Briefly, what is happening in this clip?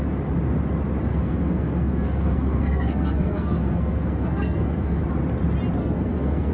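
Airliner cabin noise of an Airbus A320-214 in cruise.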